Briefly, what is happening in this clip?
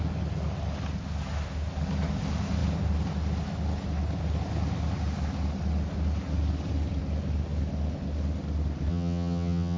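Formula 382 powerboat's inboard engines running with a deep, pulsing rumble over churning water.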